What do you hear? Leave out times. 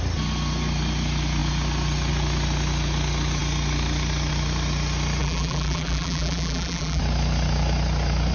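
Woodmizer LT15 sawmill's engine running at a steady speed.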